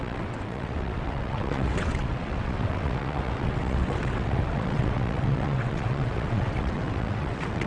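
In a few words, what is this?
ocean waves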